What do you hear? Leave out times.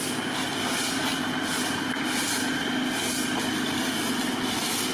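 Steady outdoor background hum and hiss.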